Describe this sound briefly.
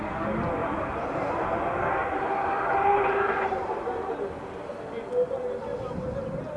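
Two drift cars running in tandem, their engines revving hard and rising and falling in pitch again and again as they slide, with tyres squealing underneath.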